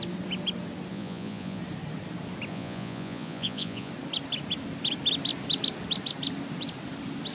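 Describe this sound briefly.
Cayuga ducklings peeping.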